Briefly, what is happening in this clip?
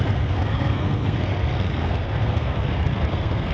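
F-16 Fighting Falcon single-engine jet fighters at high power on the runway for takeoff, giving a loud, steady jet noise that carries on without a break.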